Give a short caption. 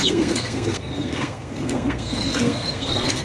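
Caged domestic pigeons cooing again and again.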